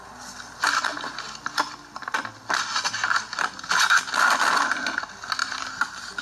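A trail camera being jostled and turned about, giving irregular close scraping, crunching and knocking against its housing. The clatter starts about half a second in and comes in quick, uneven flurries until just before the end.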